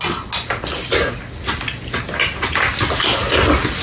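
Metal spoons and chopsticks clink against dishes a few times near the start, then close-up chewing and eating sounds of people eating a meal.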